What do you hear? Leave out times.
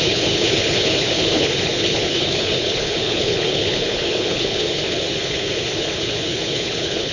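Airflow rushing past a Swift rigid-wing hang glider in flight, swelling and fading as speed builds and bleeds off through wingovers.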